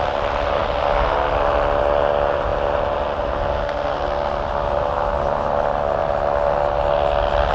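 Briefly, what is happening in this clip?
Steady mechanical hum of an airport apron around a parked Boeing 767, several steady tones held over a low rumble.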